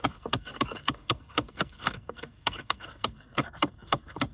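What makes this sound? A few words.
chisel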